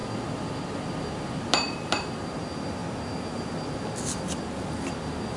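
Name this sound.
glass bowl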